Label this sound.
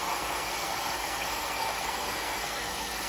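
band saw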